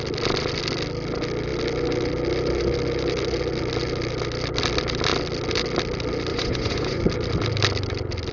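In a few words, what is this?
vehicle engine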